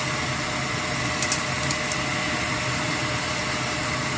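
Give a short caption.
Steady fan-like appliance hum with a few light clicks.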